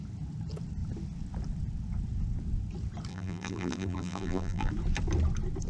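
Steady low rumble of wind and water against the hull of a small skiff at rest on the sea, with faint small clicks in the second half as hands thread squid bait onto a hook.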